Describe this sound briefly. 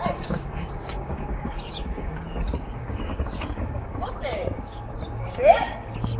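Horses cantering on a sand arena, hooves thudding on the sand, with indistinct voices.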